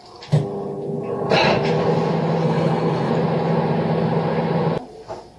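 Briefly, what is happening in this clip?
Microwave oven: a short keypad beep.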